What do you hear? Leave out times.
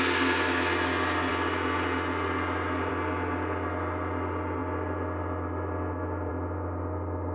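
A 26-inch Paiste Symphonic gong played with a felt mallet.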